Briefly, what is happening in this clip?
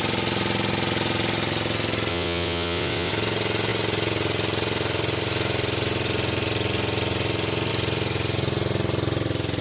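Engine of a motor tour boat running steadily under way, a constant drone that holds its pitch.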